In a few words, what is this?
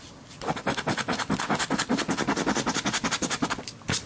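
lottery ticket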